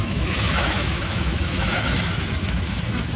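Wind buffeting the microphone as a steady, fluttering rumble, with a hiss that swells about half a second in and fades after a couple of seconds.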